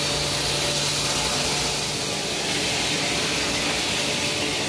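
Potato pieces frying in hot oil in an iron kadhai, giving a steady sizzling hiss.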